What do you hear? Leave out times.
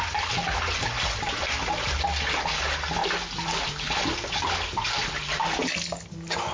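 Red wine poured from two bottles at once into a ceramic slow-cooker crock of liquid, orange slices and spices.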